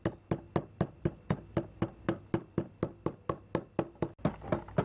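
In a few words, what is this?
knocking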